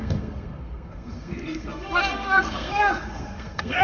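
Men's voices calling out across an outdoor football pitch during play, loudest a couple of seconds in, with a single dull thud just after the start.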